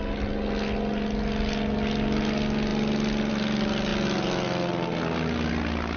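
Single-engine propeller crop-duster aircraft flying low past, its engine note sliding down in pitch as it goes by, about three and a half to five and a half seconds in.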